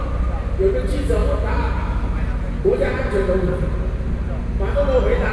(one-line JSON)
{"title": "Ketagalan Boulevard - Speech", "date": "2014-03-30 18:45:00", "description": "Former national policy adviser, the site in protest, People cheering, Nearby streets are packed with all the people participating in the protest, The number of people participating in protests over Half a million\nBinaural recordings, Sony PCM D100 + Soundman OKM II", "latitude": "25.04", "longitude": "121.52", "altitude": "13", "timezone": "Asia/Taipei"}